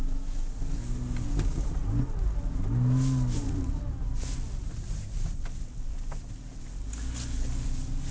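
Porsche Cayman S (987) flat-six engine heard from inside the cabin, running at low revs as the car slides on snow. It revs up and back down once, about three seconds in.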